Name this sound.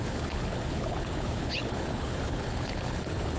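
water drip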